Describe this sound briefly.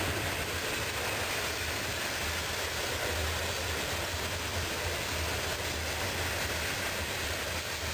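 Norfolk Southern freight train passing close by, led by GE diesel locomotives.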